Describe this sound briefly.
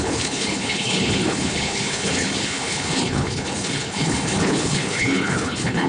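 Kitchen tap running into a stainless-steel sink while hands are rinsed under the stream.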